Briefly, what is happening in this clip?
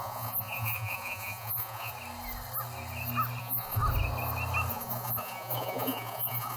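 Field insects chirping in an even, fast, high-pitched pulse, with birds calling and trilling now and then over it.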